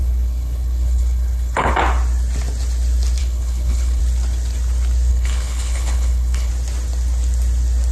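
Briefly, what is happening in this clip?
Scattered clinks and knocks of a glass bowl and kitchen utensils being set down on a countertop.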